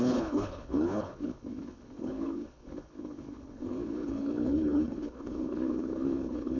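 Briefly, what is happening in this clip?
Beta 200RR two-stroke single-cylinder enduro motorcycle engine revving in first gear under load on a hill climb.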